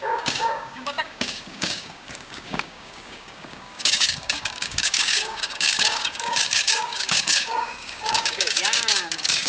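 A dog biting and tugging a jute bite sleeve, with a rapid, irregular crackling from the grip and the sleeve that starts about three and a half seconds in and keeps going.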